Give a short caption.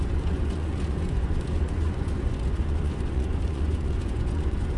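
Steady low rumble of a car's engine and tyres heard from inside the cabin while driving at motorway speed on a wet road.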